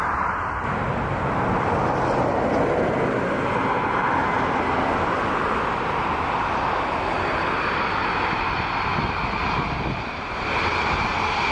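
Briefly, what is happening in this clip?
Boeing 747 jet engines at high power as the jumbo jet takes off.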